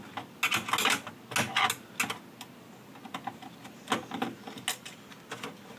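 Irregular light clicks and clatter of a screwdriver and small parts against the monitor's metal chassis and circuit boards during disassembly, in short clusters, the loudest about a second in.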